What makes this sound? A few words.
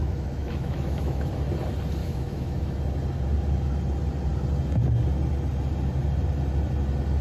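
garbage truck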